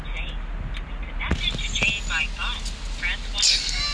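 Steady low rumble inside a car's cabin, with voices talking and laughing over it, strongest in the middle seconds.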